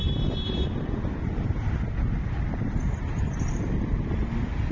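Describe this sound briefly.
Road traffic: cars driving through a city intersection, a steady low rumble of engines and tyres.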